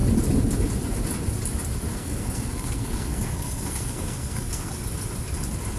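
Rolling thunder: a long, low rumble that slowly fades.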